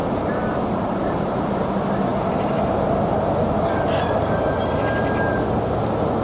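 Steady wind rumbling across the microphone, with a few faint short high tones over it.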